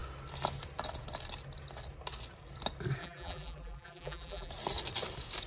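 Tangled costume-jewellery necklaces being picked apart by hand: metal chains and beads clinking and jingling in quick, irregular clicks.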